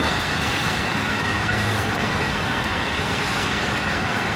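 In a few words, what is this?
train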